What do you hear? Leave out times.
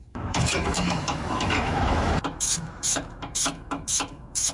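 Hand ratchet clicking in quick runs as it turns a socket on the inner CV axle flange bolts, loosening them.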